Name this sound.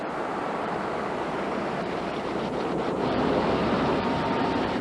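car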